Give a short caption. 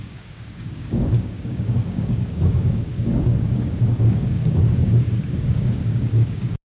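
Thunderstorm.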